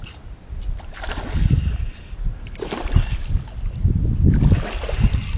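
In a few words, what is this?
fish splash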